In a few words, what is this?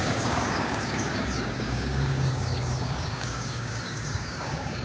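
traffic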